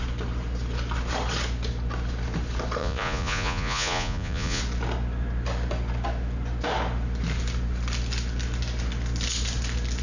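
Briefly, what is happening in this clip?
Hands opening a 2021 Panini Chronicles football blaster box and its card packs: cardboard and wrapper handling with a string of short crinkling, tearing sounds.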